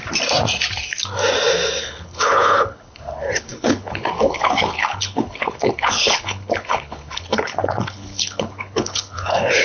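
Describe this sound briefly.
Close-miked chewing and mouth smacking of mouthfuls of rice bowl, with a wooden spoon clicking and scraping against brass bowls. Dense irregular clicks throughout, with a few longer noisy stretches.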